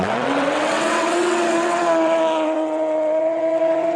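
Rally car engine at full throttle on a gravel road: the pitch climbs steeply in the first second, then holds high and steady before dropping suddenly near the end, over a hiss of tyres and gravel.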